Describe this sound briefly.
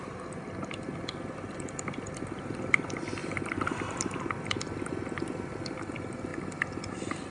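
KCareU portable oxygen concentrator running at 2 L/min: a steady low hum with light scattered clicks throughout.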